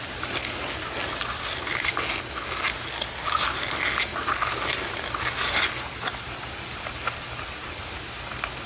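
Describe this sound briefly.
A spatula stirring UV resin and fine glitter in a small plastic mixing cup: irregular light scraping and ticking against the cup, over a low steady hum.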